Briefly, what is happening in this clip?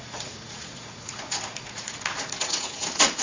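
Christmas wrapping paper crinkling and tearing in irregular bursts with short pauses, as a black Labrador retriever rips it off a present with her teeth and paws.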